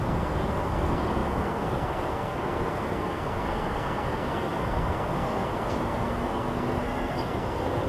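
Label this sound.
jet engine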